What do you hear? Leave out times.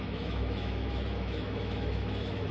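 Steady low mechanical hum that holds level throughout, with no distinct squelches or footfalls standing out.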